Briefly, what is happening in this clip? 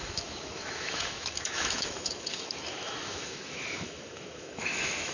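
Handling noise from a phone and a freshly landed trout on a muddy bank.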